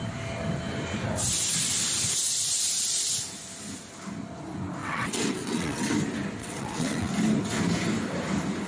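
Low steady machinery rumble, broken about one and a half seconds in by a loud, high hiss of escaping gas that lasts about two seconds and cuts off suddenly.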